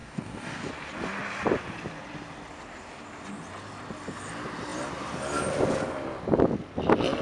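Car engines running and revving as cars drift sideways through snow, the revs climbing about two thirds of the way in. Near the end wind gusts buffet the microphone.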